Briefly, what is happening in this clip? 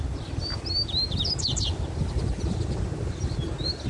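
Double-collared seedeater (coleiro) singing.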